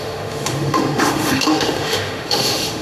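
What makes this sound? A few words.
ladle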